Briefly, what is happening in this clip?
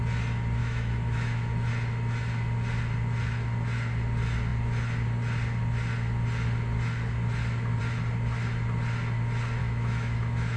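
Handheld power scrubber running against ceramic wall tiles: a steady motor hum with a fast, even scrubbing rhythm over it.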